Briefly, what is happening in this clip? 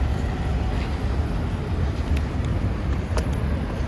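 City street ambience: a steady low rumble of passing traffic.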